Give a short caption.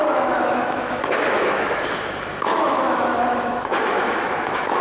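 A tennis rally on an indoor hardcourt.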